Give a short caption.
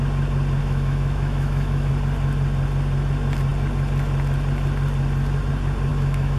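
An engine idling steadily: an even, low, unchanging hum.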